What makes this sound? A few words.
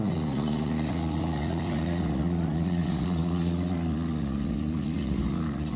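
RC nitro engine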